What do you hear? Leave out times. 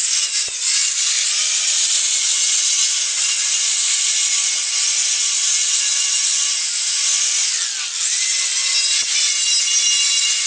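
Wire wheel on a corded power tool spinning against the bare steel of a truck frame, buffing off rust and old paint. It is a continuous high whine with an abrasive scratch, and its pitch dips and recovers as the wheel is pressed into the metal and eased off.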